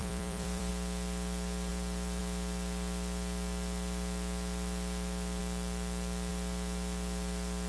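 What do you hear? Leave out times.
Steady electrical mains hum with a buzzy stack of overtones over a constant hiss, picked up in the recording's audio chain.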